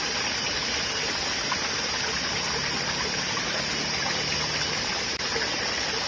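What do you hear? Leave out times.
Shallow, clear forest stream trickling steadily over rocks and gravel.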